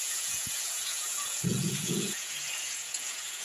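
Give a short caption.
Tomato chutney sizzling in an iron kadai with a steady hiss, while a metal spatula stirs and scrapes, giving scattered clinks and knocks against the pan.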